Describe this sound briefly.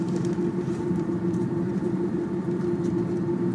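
Inside the cabin of an Airbus A330-300 taxiing after landing: a steady drone of the engines at idle and the cabin air, with a low hum holding two steady tones.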